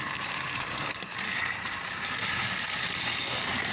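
Battery-powered TrackMaster toy engines running along plastic track, their small motors and gears going steadily and getting louder in the second half.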